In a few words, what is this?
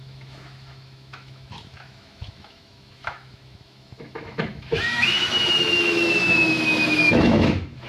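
power tool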